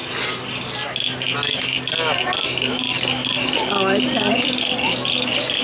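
Frogs calling in rapid, high-pitched pulsed trills, starting about a second in and continuing, over people talking in the background and a faint low steady hum.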